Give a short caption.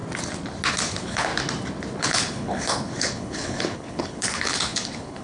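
Thick clear plastic film around a whole cured ham leg crinkling and rustling as it is slit open and peeled back by hand, in a string of irregular sharp crackles.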